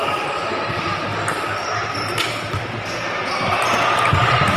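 Table tennis rally: the celluloid ball is struck by bats and bounces on the table, giving a few sharp clicks at irregular intervals over the background noise of the hall.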